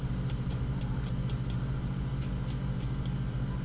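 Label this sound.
computer mouse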